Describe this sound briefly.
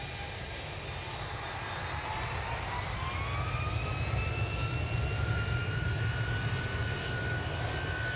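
Jet airliner's engines spooling up to takeoff thrust.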